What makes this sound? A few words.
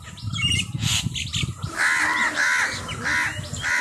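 crow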